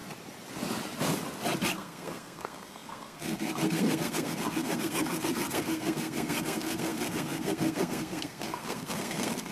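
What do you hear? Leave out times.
Hand saw cutting through a log from a fallen tree in steady, rapid back-and-forth strokes.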